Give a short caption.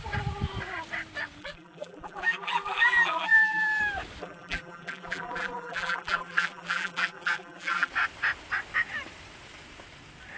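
Backyard gamefowl calling: roosters crow several times.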